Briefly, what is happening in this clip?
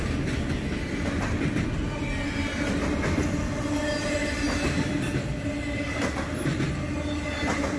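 Intermodal freight train's double-stack container cars rolling past at speed: a steady rumble of steel wheels on rail, with a rhythmic clickety-clack over the rail joints and brief ringing wheel squeals that come and go.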